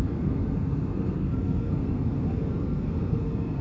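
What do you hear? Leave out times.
Steady cabin roar of a British Airways Airbus A319 in flight, heard from a window seat over the wing: engine and airflow noise, heaviest in the low end, with faint steady hum tones that fade in and out.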